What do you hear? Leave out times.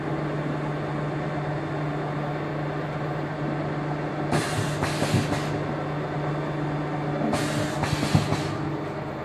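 Detergent-cake production line running.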